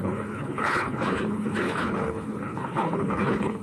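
Dog barking and snarling aggressively in loud, rough, repeated outbursts, about one every half second or so; the dog is presented as rabid and showing the aggression of rabies.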